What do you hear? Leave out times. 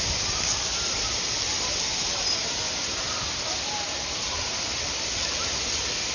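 Outdoor ambience: a steady hiss with faint, scattered bird chirps and a few soft clicks.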